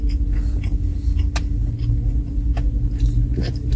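Mouth noises of a person chewing a soft biscuit: small irregular clicks and smacks, with one sharper click near the end. A steady low hum runs underneath.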